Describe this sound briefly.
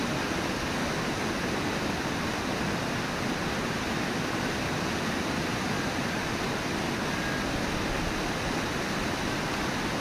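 Steady rushing of the Brooks River's fast water below Brooks Falls, an even, unbroken roar.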